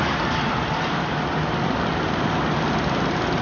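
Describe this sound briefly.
Mine train roller coaster rumbling and clattering along its steel track.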